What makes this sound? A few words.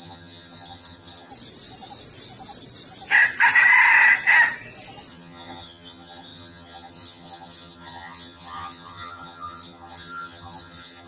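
junglefowl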